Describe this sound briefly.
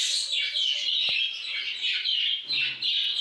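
Small birds chirping and chattering without pause, many quick high notes overlapping, with a few knocks in between.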